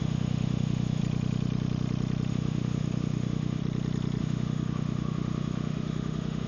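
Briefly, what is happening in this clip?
Yanmar SV15 mini excavator's three-cylinder diesel engine idling steadily, heard close up at the open engine bay.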